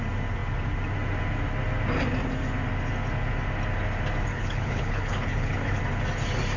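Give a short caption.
Heavy diesel dump truck engine idling steadily, heard from inside the cab.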